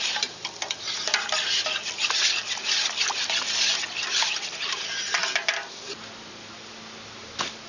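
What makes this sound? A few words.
griddle sizzle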